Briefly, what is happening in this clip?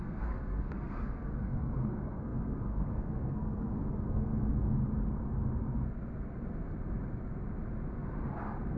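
Car driving at road speed, heard from inside the cabin: a steady low engine and tyre rumble.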